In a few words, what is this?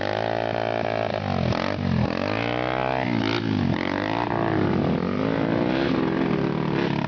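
motorcycle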